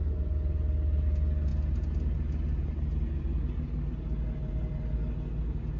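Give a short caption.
Cabin noise aboard a Denning Phoenix low-floor bus with a Caterpillar diesel engine: a steady low engine rumble under road noise.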